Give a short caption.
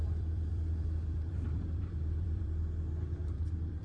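Diesel engine of a Kobelco amphibious excavator running steadily as a deep, even hum while the boom and bucket work, heard from the operator's cab.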